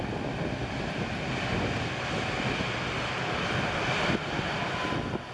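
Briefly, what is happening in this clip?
Twin jet engines of a United Boeing 767-400ER running at high power as the airliner rolls down a wet runway, a steady rushing roar.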